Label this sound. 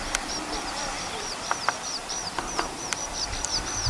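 bird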